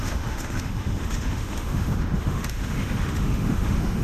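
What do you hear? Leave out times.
Wind buffeting the camera microphone over the rolling of mountain bike tyres on a dirt trail at speed, with frequent rattles and clicks from the bike over bumps.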